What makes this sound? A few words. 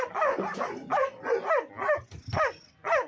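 dog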